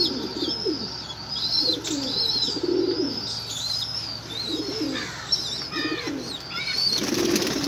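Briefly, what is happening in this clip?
A flock of domestic pigeons cooing continuously over one another.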